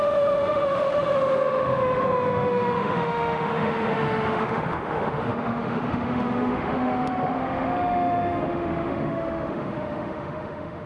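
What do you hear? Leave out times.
Fire apparatus mechanical sirens over diesel engine noise.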